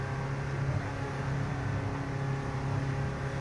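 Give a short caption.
Motorboat engine running steadily at cruising speed: a loud, steady drone.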